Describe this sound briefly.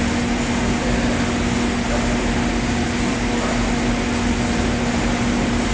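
Probat G75 75 kg drum coffee roaster running through the green coffee intake stage: a steady mechanical hum with a constant low tone.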